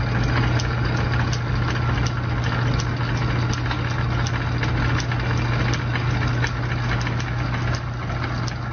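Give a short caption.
Metal lathe running steadily, turning a brazed-up steam engine piston, with a constant low machinery hum.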